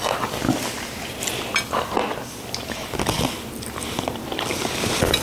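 Eating at a table: a spoon clicking and scraping lightly against a bowl and plates, with soft chewing, a few scattered clicks over steady room noise.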